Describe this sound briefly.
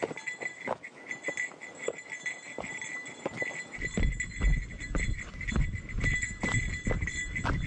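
A small bell jingling steadily with a walker's footsteps along a forest trail, each step adding a soft knock under the ringing.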